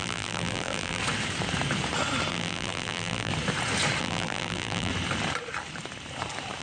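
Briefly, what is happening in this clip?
Steady heavy rain falling, with a few sharp clicks of a metal ladle against a steel pan.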